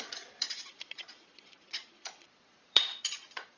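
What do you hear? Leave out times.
Metal tools and parts clinking and scraping as a screwdriver works at an ATV's rear brake assembly: clusters of sharp clicks in four short bursts, with quiet gaps between.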